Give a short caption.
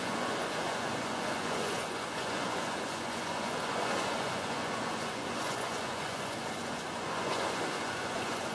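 Steady wash of water noise in an indoor swimming pool: water splashing and churning from swimmers in the lanes, over the pool hall's background din.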